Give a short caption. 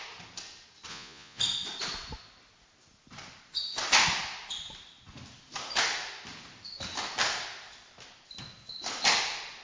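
Squash rally.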